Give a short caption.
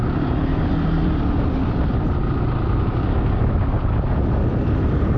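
Honda ATV engine running as the quad is ridden over sand dunes, with heavy wind buffeting the microphone.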